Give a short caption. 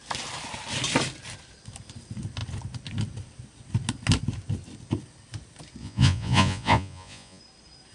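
Hand-tool repair work.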